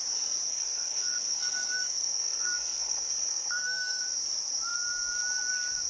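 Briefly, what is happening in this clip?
Loud, steady high-pitched drone of jungle insects.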